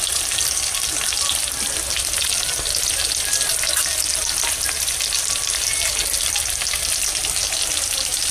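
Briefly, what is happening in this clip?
Chicken pakoras frying in oil in a kadhai: a steady sizzle with dense fine crackling.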